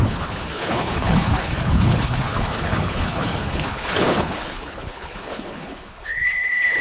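Water splashing and lapping around a small wooden outrigger canoe as it is paddled, with wind buffeting the microphone and one louder paddle swoosh a little past halfway. Near the end comes a high, steady whistle held for about a second.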